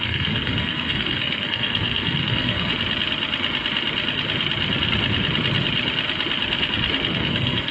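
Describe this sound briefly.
Outboard motor idling steadily, with a fast, even beat.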